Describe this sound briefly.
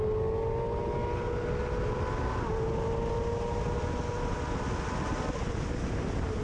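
Kawasaki ZX6R inline-four racing engine held at high revs at full race pace, its pitch sinking and climbing again as the bike slows for corners and drives out of them, over heavy wind rush.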